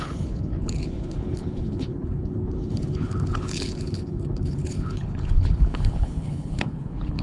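Small clicks and scrapes of fingers fastening a fishing lure onto the metal snap at the end of the line, over a steady low rumble, with a dull thump about five and a half seconds in.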